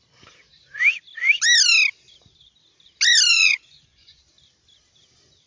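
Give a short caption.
Young Alexandrine parakeet giving loud, harsh calls.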